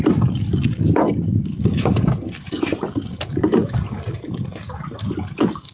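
Wet fishing net with fish in its mesh being hauled by hand into a small wooden boat: irregular wet knocks, drips and splashes, the sharpest knock about a second in.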